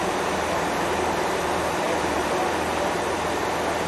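Diesel engines of a standing Class 166 Turbo diesel multiple unit idling steadily, a low, even throb with no change in pace.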